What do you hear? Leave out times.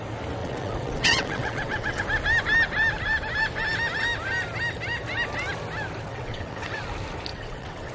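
A bird calling.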